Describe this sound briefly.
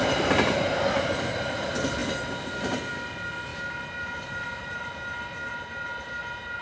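Freight train wagons rolling through a level crossing, loud and noisy, with wheels clacking over the rail joints.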